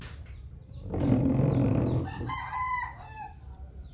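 A rooster crowing once: a single long crow starting about a second in and lasting about two seconds.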